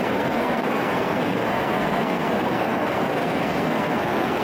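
Steady rushing of whitewater river rapids, an even hiss-like roar with no breaks.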